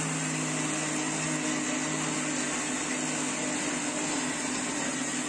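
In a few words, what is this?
electric motor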